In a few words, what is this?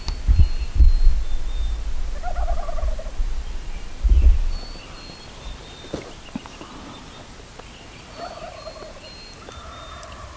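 wild turkey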